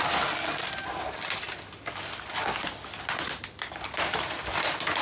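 Paper rustling and crinkling as a rolled diamond-painting canvas and its protective cover paper are handled and pressed flat, with a few sharp crackles in the second half.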